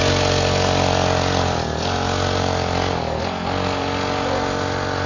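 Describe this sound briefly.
Pocket bike's small two-stroke engine revving up and down as it is ridden.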